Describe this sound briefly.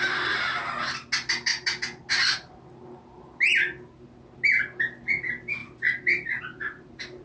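Cockatiel giving a long series of short, separate chirping whistle calls, many falling in pitch.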